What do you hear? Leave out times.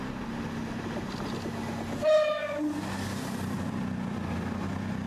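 CrossCountry Voyager diesel multiple unit approaching and passing, its underfloor diesel engines running with a steady drone that grows louder.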